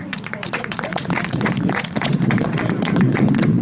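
Spectators clapping in an outdoor crowd, the claps irregular and overlapping throughout, with voices calling out among them.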